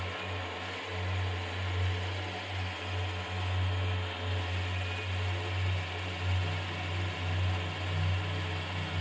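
Milling machine running as a twist drill bores into a metal cylinder block: a steady machine hum with a low drone that swells and fades.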